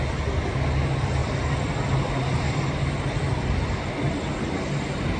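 Steady jet engine noise from an airliner taxiing on the ground, an even rushing sound with a low hum underneath.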